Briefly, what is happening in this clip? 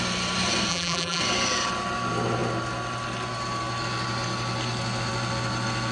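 WEN variable-speed benchtop drill press running with its belt cover open: a steady motor hum with the belt turning on the variable-diameter pulleys as the speed is turned down.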